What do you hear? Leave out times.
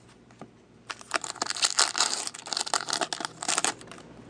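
Trading cards handled and shuffled by hand.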